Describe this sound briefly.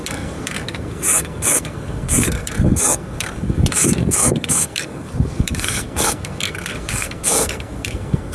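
Aerosol spray paint can hissing in many short spurts over bare metal around freshly drilled holes in the truck bed.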